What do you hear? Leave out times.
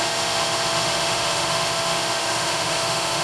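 Small milling machine running steadily with many constant tones while an end mill cuts vertical slots in a brushed 540 motor armature.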